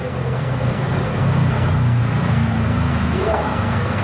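A motor running with a steady low rumble, and a short burst of voice near the end.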